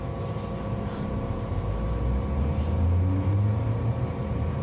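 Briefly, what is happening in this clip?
Interior running noise of an MTR M-train electric metro car.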